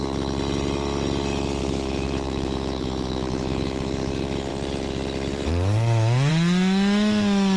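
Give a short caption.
Stihl chainsaw cutting through the trunk of an anjili tree.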